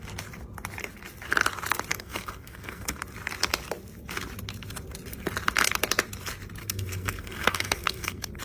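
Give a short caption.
Crunchy pink slime crackling as hands crack and pull apart its hardened crust.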